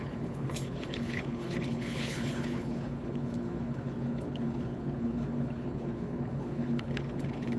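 Steady low hum, with scattered light clicks and a brief rustle about two seconds in.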